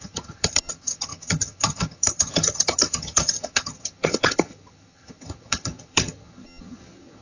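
Typing on a computer keyboard: a quick run of key clicks for several seconds, then a short pause and a few more keystrokes ending with one louder click.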